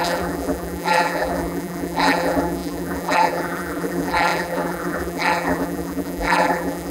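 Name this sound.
breathing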